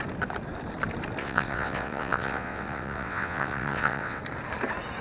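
Bicycle rolling along a dirt forest trail: a steady rush of tyre and wind noise with scattered sharp clicks and rattles from the bike.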